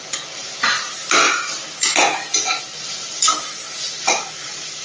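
A perforated metal ladle scraping and clinking against the inside of an aluminium pressure cooker as chopped onions and tomatoes are stirred and sautéed, in about nine separate strokes.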